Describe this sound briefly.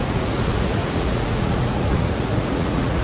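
Water rushing through a cave passage.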